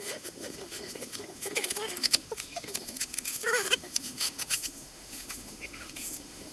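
A mason's trowel scraping and tapping on wet cement as the petals of a cement temple kalash are shaped, in a run of quick light scrapes and clicks.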